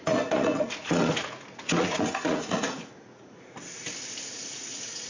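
A few clatters and knocks of things being handled, then the kitchen tap is turned on about four seconds in and water runs steadily from the faucet.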